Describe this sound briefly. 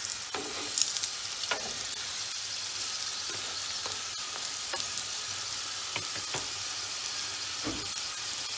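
Nettle-stuffed flatbreads frying on a non-stick griddle: a steady sizzle and crackle, with brief taps and scrapes of a wooden spatula now and then.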